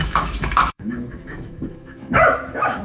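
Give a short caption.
A dog chewing crunchy food.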